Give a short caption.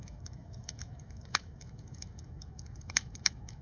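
Wood campfire crackling.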